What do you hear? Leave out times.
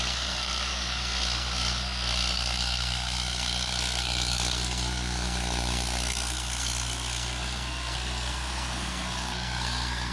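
Mahindra Arjun 555 DI tractor's diesel engine running steadily under load while its rear rotavator tills the soil, with a faint steady whine above the low engine note.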